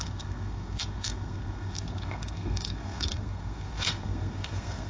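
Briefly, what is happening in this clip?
Blue magnetic fidget rings (magni rings) clicking together as they are handled: about a dozen sharp clicks at irregular intervals.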